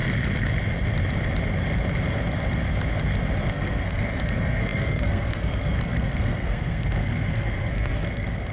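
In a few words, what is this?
scooter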